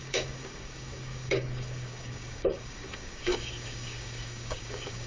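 12 V off-grid power inverter running just after start-up, with a steady low hum and four sharp clicks a little over a second apart, then fainter ticks. The owner hears this odd clicking and cannot tell whether it comes from the inverter or from the EMI noise filters just wired into its AC output.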